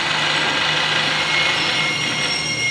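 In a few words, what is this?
sound sculpture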